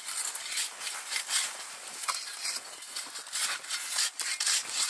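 Footsteps crunching on snow, an irregular run of short crunching and rustling strokes.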